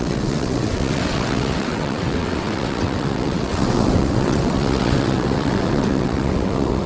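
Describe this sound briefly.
Sea surf washing against the shore with wind buffeting the microphone.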